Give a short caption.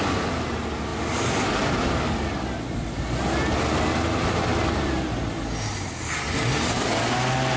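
1974 Chevrolet C30's V8 engine running at raised revs, rising and falling in pitch several times, while Berryman fuel-system cleaner is fed down the carburetor. It is running again after sitting for about five years. Wind gusts on the microphone come and go.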